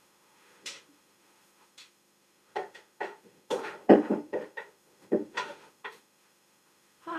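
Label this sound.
handling noise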